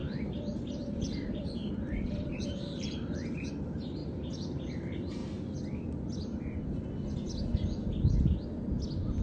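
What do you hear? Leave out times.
Many small birds chirping continually, over a steady low background rumble.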